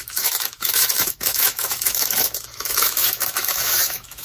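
Packaging crinkling and rustling as it is handled, with many small crackles; it quietens near the end.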